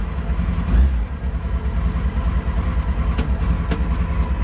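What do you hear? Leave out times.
Motorcycle engine in a race car idling.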